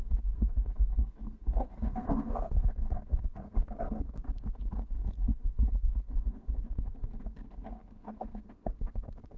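Fingers rubbing, scratching and tapping on a foam microphone windscreen right at the mic: a low rumbling with many small crackles and taps.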